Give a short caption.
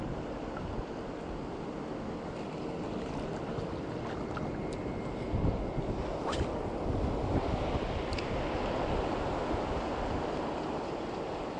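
Sea water washing and lapping close by, with wind buffeting the microphone: a steady rush throughout.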